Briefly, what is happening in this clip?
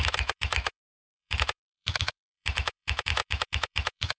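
Typing on a computer keyboard.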